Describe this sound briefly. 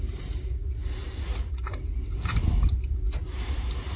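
Small clicks and scrapes of the laser level's plastic internal parts being handled and slid into place by hand, over a steady low hum.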